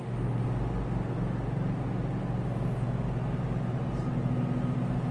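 Steady low engine hum that holds the same speed throughout.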